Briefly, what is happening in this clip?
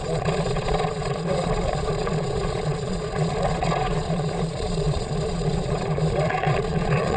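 Ride noise picked up by a handlebar-mounted camera on a mountain bike rolling down a gravel fire road: tyres crunching on gravel and a steady stream of rattles and knocks as the bike, without good suspension, jolts over the rough surface, over a low rumble of wind on the microphone.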